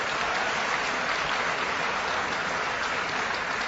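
Audience applauding steadily after a joke in a speech.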